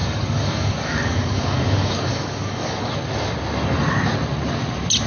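Wind rumbling on the microphone, with a few faint chirps and one sharp click about five seconds in.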